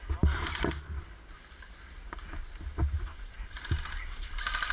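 Dull knocks of the camera rig and gear being bumped and handled. Near the end come two short bursts of rapid pops from an airsoft electric gun firing full-auto.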